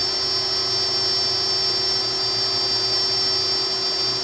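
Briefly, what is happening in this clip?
DeWalt compact router spindle on a LowRider CNC running steadily as the machine mills, a high whine over the cutting noise.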